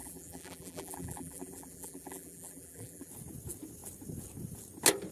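Wrench turning a rusty compressor mounting bolt: scattered small metal clicks and scraping, with one sharp metallic clack about four and a half seconds in.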